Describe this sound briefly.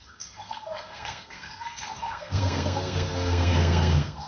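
Water running and dripping from an electric geyser being drained for an element change.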